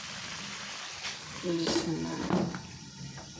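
Bottle-gourd kofta curry simmering in a pan with a steady sizzle. About one and a half seconds in, two sharp clinks come a little over half a second apart as a glass lid is set on the pan. A voice is heard briefly between them.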